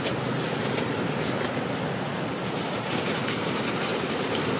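Steady rushing outdoor background noise, with faint light crackles throughout and a brief high chirp just at the start.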